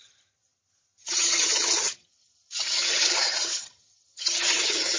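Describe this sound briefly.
Buffalo being milked by hand.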